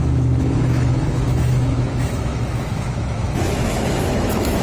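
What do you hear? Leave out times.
Low, steady rumble of a car running, heard from inside the cabin.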